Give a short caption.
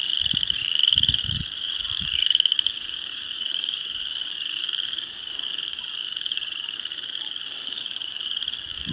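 Marsh chorus of many frogs trilling steadily together, one close-packed high trill repeating over and over. Occasional low rumbles come and go underneath.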